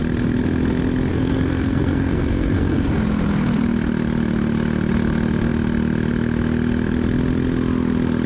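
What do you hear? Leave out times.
Briggs & Stratton LO206 single-cylinder four-stroke kart engine running under racing load, heard onboard.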